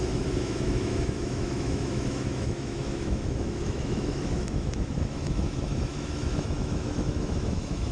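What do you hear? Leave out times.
Honda quad (ATV) engine running hard at racing pace in third gear.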